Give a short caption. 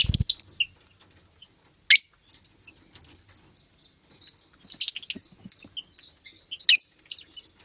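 Lovebirds chirping.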